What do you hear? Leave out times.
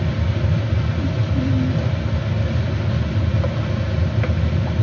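Sweet and sour sauce boiling hard in a wok over a gas burner, a steady bubbling and sizzling over a low rumble, as it is reduced uncovered to thicken.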